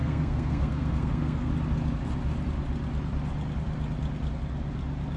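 1968 International Loadstar CO-1700 truck's engine idling steadily, growing slightly quieter toward the end.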